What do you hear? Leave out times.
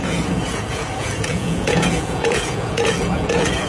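Metal spatula clinking and scraping against an iron frying pan while stirring cashews and raisins as they fry, with a light sizzle.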